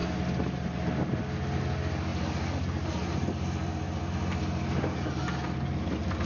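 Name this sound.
boat engine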